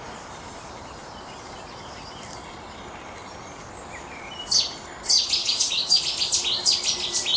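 A songbird singing a fast, loud run of short high chirps for about three seconds, starting about four and a half seconds in, over a steady background hiss of outdoor ambience.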